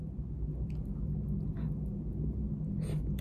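Chewing a mouthful of open-faced sandwich, while a knife and fork saw through crusty toast on a plate: a short scraping stroke near the start and more near the end.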